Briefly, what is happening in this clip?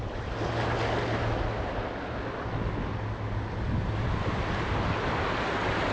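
Wind buffeting the microphone over waterside noise, with a steady low hum underneath.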